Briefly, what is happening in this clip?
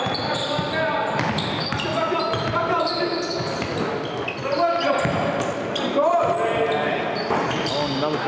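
Basketball bouncing on a hardwood gym floor during play, with voices calling out, echoing in a large hall.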